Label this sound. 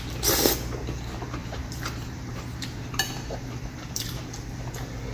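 eating utensils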